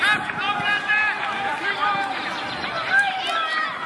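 Many high-pitched children's voices shouting and calling over one another without a break, as young players shout on a football pitch during a match.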